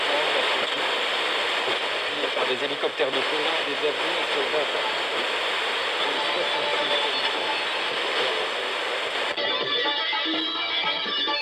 Kabul, Tahimani, 8th street, FM radio frequency searching...